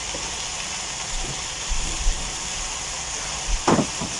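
Food sizzling steadily in a hot cast iron pan, a faint even hiss, with a few soft knocks and clatters from about one and a half seconds in.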